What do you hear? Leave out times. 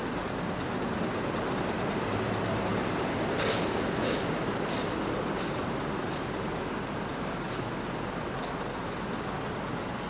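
Daewoo BH115 bus's diesel engine idling steadily.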